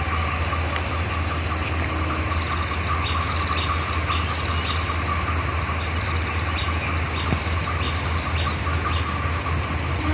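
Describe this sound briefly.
Crickets chirring steadily over a low steady hum.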